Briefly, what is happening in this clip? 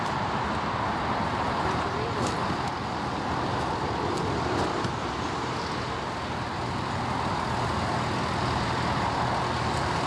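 A line of vintage tractors driving past one after another, their engines running steadily at road speed.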